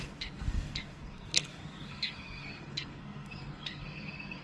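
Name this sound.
water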